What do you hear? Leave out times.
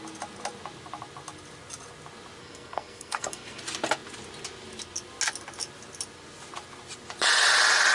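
Scattered clicks and handling noises.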